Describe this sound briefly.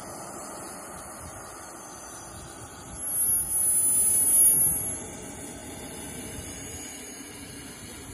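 Small jet turbine of a 1:5 scale BVM F-16 model jet running as the jet lands and taxis in: a high whine that slowly rises and falls with the throttle over a rushing exhaust.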